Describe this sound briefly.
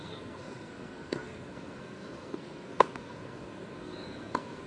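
Tennis rally.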